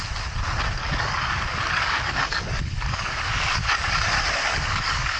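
Skis sliding and scraping over hard-packed, icy snow during a fast downhill run, a steady hiss, with gusty wind rumbling over the microphone.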